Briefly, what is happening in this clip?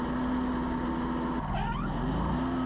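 Wood-Mizer LT40 portable bandsaw mill running under load, its band blade cutting through a log as the saw head travels along it. The machine's note is steady, changing in tone a few times.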